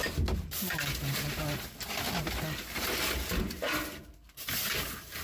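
Clear plastic bags crinkling and rustling, with hard plastic coat hangers and other items knocking and shifting as a bin of shop waste is rummaged through by hand. A low voice murmurs briefly at times.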